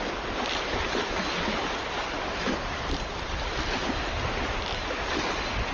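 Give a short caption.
Wind buffeting the microphone with a low rumble, over waves washing on the lake shore; a few faint, irregular ticks.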